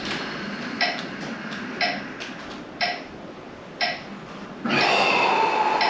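Metronome ticking steadily, once a second. About four and a half seconds in, a person lets out a long, strained breath, with a faint hum of voice in it, that lasts about two seconds.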